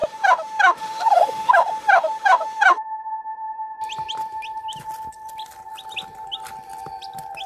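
Male wild turkey gobbling: a loud, rapid rattling run of descending notes, about three a second, that stops about three seconds in. Short high chirps follow.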